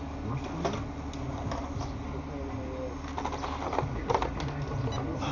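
Small clicks and clatters of hands working at a radio-controlled car's body and chassis, loudest in a cluster about three and a half to four and a half seconds in, over a steady low hum and faint voices.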